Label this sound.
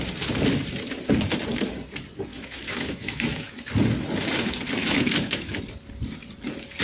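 plastic sheet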